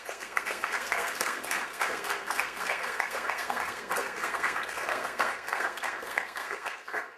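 Audience applauding: many hands clapping, starting right away, holding steady, then dying away near the end.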